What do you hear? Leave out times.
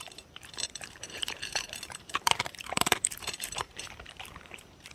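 Dogs eating dry kibble from a plate close to the microphone: a steady run of crunching and chewing, with pellets clicking against the plate.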